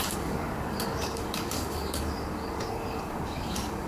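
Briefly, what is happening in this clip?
Scattered light metallic clicks and taps, about seven, as a nut is threaded by hand onto a bolt of a tent flashing kit's metal clamping ring.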